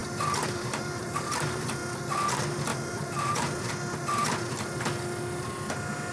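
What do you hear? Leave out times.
Hydraulic forging press running.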